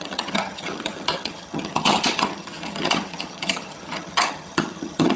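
Small sheet-metal clamps clicking and tapping as they are handled and pushed onto the edge of a TV's steel back panel: a dozen or so sharp metallic clicks at uneven intervals, starting about half a second in.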